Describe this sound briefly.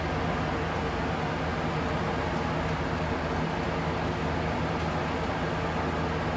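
Electric fans running: a steady rush of air noise with a low, even hum.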